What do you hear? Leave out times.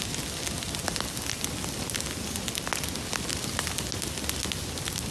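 Fire of branches and garden waste crackling: irregular sharp snaps and pops over a faint steady hiss, with a couple of louder snaps late on.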